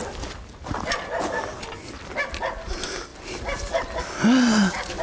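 A dog barks once, loudly, near the end, a single arched call over faint scattered rustling.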